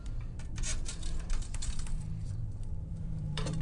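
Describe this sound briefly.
Kitchen work: scattered clinks and knocks of pots, bowls and metal utensils, irregular and sharp, over a low hum.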